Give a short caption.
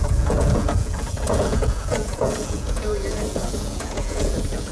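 Thick RV power cord being wound in on a hand-cranked MORryde EasyReel, with scattered light knocks and rubbing from the cord and reel over a steady low rumble.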